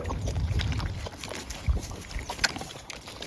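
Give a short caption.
Zwartbles sheep drinking from a shallow muddy puddle: wet slurping and sucking of muzzles in the water, broken by a few sharp clicks.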